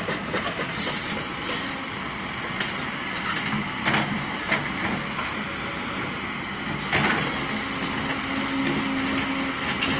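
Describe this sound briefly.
Heavy diesel machinery running steadily: a hydraulic excavator working next to dump trucks, with a few sharp clanks scattered through.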